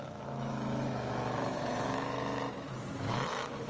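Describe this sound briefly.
Mega truck's big engine revving hard under load through mud, its pitch dropping and climbing again several times as the throttle is let off and reapplied.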